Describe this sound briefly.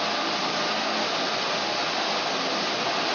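A steady, even rushing noise that holds at one level throughout. No separate sound of the comb parting the hair stands out above it.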